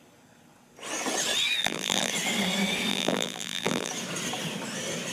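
Radio-controlled monster trucks driving on a concrete floor: electric motor and gear whine with a steady high tone over tyre noise, starting suddenly about half a second in. There are a few sharp knocks.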